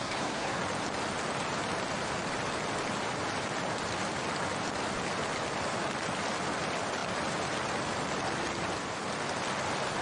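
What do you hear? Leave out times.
Steady rain falling, an even hiss of many drops.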